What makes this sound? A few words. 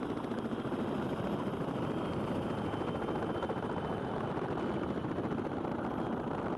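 helicopter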